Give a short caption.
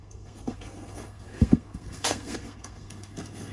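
Tissue wrapping paper rustling and crinkling as sneakers are handled in a cardboard shoebox.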